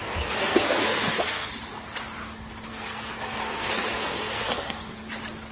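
Small waves lapping onto a sand and fine-shingle shore, washing in and drawing back in gentle swells every few seconds. A steady low hum runs underneath, and a couple of sharp clicks come about half a second in.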